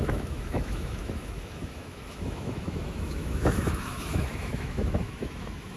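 Strong wind buffeting the microphone in gusty low rumbles, with a car driving past on the road about three and a half seconds in.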